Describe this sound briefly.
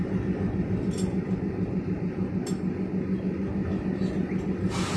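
ALCo WDG3A diesel locomotive idling with a steady rumble, with light metallic clinks at the coupling.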